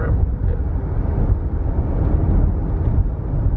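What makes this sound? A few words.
car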